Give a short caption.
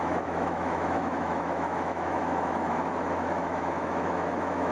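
Loud, steady driving noise picked up by a small camera mounted on the front of a moving car.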